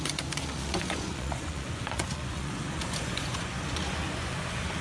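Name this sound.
stapler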